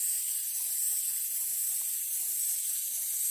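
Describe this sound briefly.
Clockwork wind-up toys running on a tabletop. First comes a steady high whirr of the spring motor.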